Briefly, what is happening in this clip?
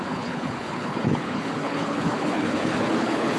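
City street traffic heard from high up, a steady wash of road noise.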